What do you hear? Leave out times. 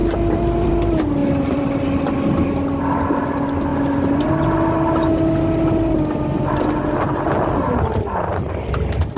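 Electric fishing reel's motor whining as it hauls in line, its pitch stepping up and down as its speed changes, with small clicks throughout.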